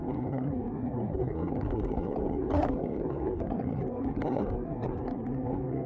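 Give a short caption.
Motorcycle engine running steadily at highway cruising speed, over wind and road noise, with a few sharp clicks.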